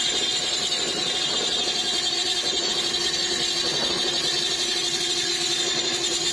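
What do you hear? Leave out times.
Aluminium-profile CNC drilling and milling machine running.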